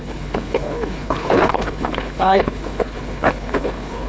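Cricket field sounds: a sharp knock about three-quarters of a second in as bat meets ball, scuffling and clatter as the batters set off, then a short shouted call from a player, typical of calling a quick single.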